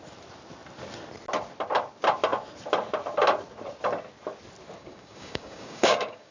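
Knocking and clattering of hard objects being handled and set in place: a quick run of knocks about one and a half seconds in, then one sharp knock near the end.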